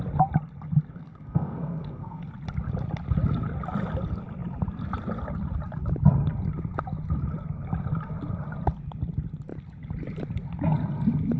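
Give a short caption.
Muffled underwater noise picked up by a submerged camera: a steady low rumble of moving water.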